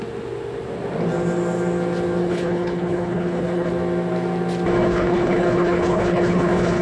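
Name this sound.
lathe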